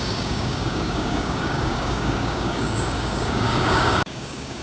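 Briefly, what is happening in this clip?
Forest birds chirping and calling, with a few low thumps under them.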